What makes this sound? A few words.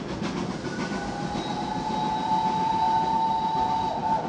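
steam locomotive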